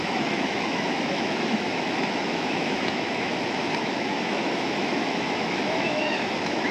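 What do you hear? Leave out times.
River rapids rushing over rocks close by: a steady, even wash of water noise that does not let up.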